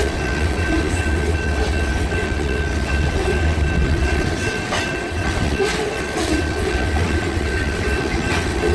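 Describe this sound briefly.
Freight train of tank cars rolling past at a steady speed: continuous rumble of wheels on rail, with scattered clicks as the wheels cross rail joints and a thin steady high-pitched whine.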